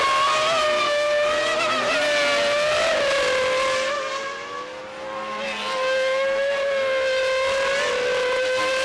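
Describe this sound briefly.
Several Formula One cars' 3.0-litre V10 engines running at high revs on track, their overlapping pitches rising and falling through gear changes as they pass.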